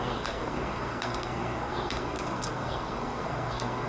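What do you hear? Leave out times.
Hand soldering on a circuit board: a few faint, sharp clicks and ticks as a solder joint is reworked, over a low steady hum.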